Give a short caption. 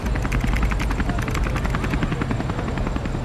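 Helicopter with the rapid, even beat of its rotor blades over a low engine drone.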